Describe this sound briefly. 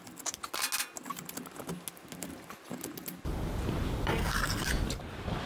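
Flat metal scraper scraping and clinking against the rusted steel housing of a magnetic chuck, digging out caked corrosion and bacterial growth from inside the seized mechanism. The sound is irregular scrapes and clinks.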